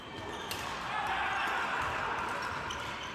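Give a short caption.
Badminton play in a large sports hall: repeated sharp racket strikes on shuttlecocks, with players' voices calling out over the hall's background chatter.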